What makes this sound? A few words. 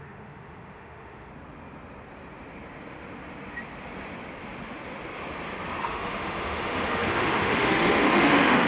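train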